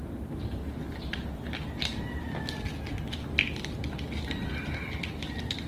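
Crisp fresh lettuce leaves crunching and crackling in scattered short snaps.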